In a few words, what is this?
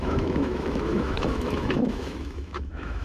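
wind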